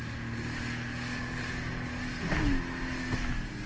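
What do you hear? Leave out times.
Sea-Doo jet ski running steadily at speed, its engine drone under rushing water and spray. A few heavy thumps come as the hull slaps into the chop.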